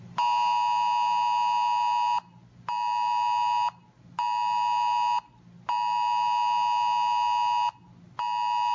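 Emergency alert attention tone, a loud two-tone beep sounding in the Wireless Emergency Alert rhythm. The pattern is one two-second blast, then two one-second blasts, with half-second pauses between them, and it repeats.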